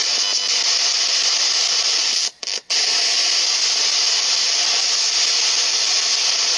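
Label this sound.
static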